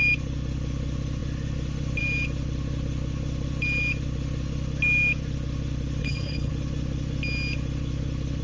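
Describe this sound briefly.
Car engine idling steadily at the exhaust while a TOPTES CT-580 portable carbon monoxide detector sounds its alarm.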